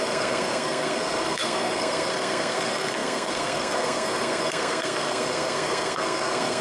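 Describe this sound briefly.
Handheld manual can opener worked around a small tin can of tomato paste: a handful of faint, sharp metallic clicks at irregular intervals over a steady room hum.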